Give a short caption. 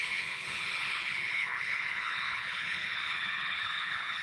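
Steady mechanical hiss with a faint high whine, loud and unbroken.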